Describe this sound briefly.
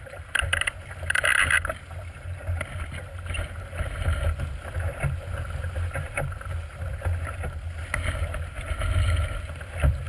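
Water rushing and splashing along the hull of a small plywood sailboat sailing fast in chop, over a steady low rumble of wind on the microphone.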